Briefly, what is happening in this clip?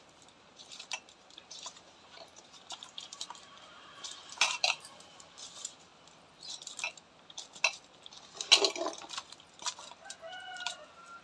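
A hand mixing cooked rice in a steel bowl, the bangles on the wrist clicking against each other and the bowl in irregular sharp clinks, with soft squishing of the rice.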